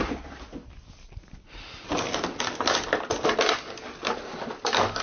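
Packaging rustling and crinkling, with light knocks, as a toy bus is taken out of its box. It is sparse for about two seconds, then dense, continuous crackling to the end.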